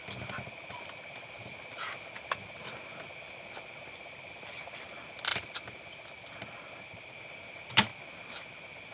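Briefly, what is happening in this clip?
Cooked crab shells being cracked and picked apart by hand while eating.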